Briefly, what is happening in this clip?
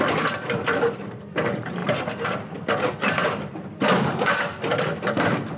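Excavator-mounted hydraulic breaker (rock hammer) pounding on boulders.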